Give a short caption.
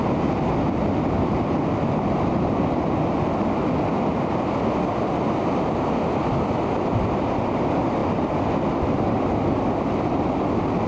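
Heavy storm surf breaking over rocks and a pier: a loud, steady wash of breaking waves and foam, with no single wave standing out.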